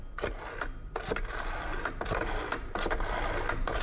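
A telephone being redialed after the other end has hung up: a run of irregular clicks and rattles over a steady hiss.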